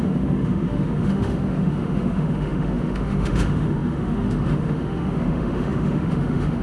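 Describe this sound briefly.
Car driving along a road: a steady low drone of engine and tyre noise, with a few short knocks or rattles from bumps.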